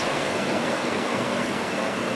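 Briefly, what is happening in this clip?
Steady rushing noise of ocean surf breaking on a beach.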